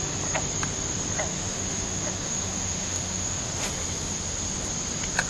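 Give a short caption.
Insects trilling steadily at one high, unchanging pitch, with a few faint scattered clicks.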